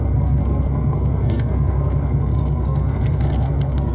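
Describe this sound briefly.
Steady low rumble inside the carriage of a diesel express train idling at a station.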